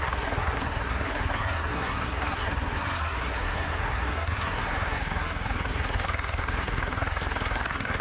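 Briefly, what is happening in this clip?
V-22 Osprey tiltrotor aircraft running low over a field.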